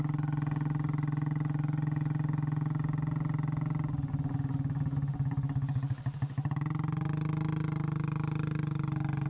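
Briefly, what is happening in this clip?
Small motorbike engine running while riding, with a steady note.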